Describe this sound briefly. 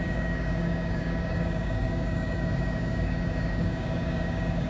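Helicopter in flight, heard from inside the cabin: a steady low rumble of engine and rotors with a constant turbine whine made of several high tones.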